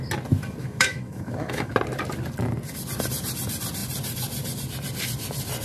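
Fast, even back-and-forth scrubbing on Suzuki RC100 motorcycle engine parts being cleaned of oil grime. It starts about three seconds in, after a few sharp metal clinks.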